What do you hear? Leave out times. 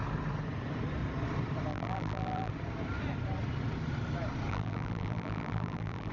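Large flatbed truck's engine running loudly and steadily close by as it pulls out into the road, with motorbikes passing in the traffic.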